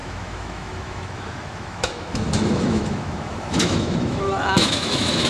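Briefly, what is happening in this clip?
Stunt scooter riding on a concrete skatepark: wheels rumbling over the concrete.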